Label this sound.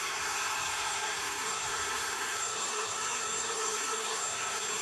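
router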